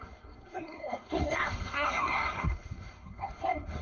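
A young girl's high voice singing without accompaniment: a few short sounds, then one drawn-out note about two seconds in, with a couple of low thumps.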